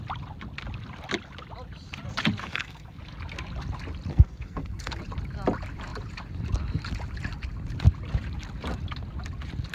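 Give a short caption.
Water sloshing and splashing against the hulls of moored outrigger boats, with wind on the microphone and scattered small clicks and splashes.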